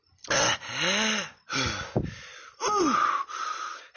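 Screaming rubber chickens being squeezed, giving three drawn-out squawks that rise and fall in pitch, each with a breathy, wheezing hiss of air.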